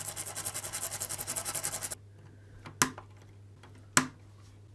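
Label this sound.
scrubbing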